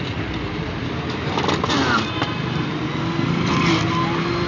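Electric juicer's motor running steadily, with a few louder grinding spells as carrots are pushed down the feed chute and shredded.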